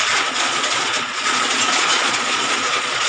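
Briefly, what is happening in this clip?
Rain falling steadily, a dense patter of drops over an even hiss, with a thin steady tone underneath.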